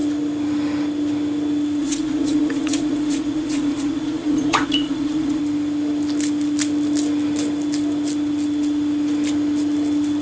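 Wet hands squeezing and pressing minced meat along a kebab skewer: soft squelching with many small clicks and a short squeak about four and a half seconds in, over a steady hum.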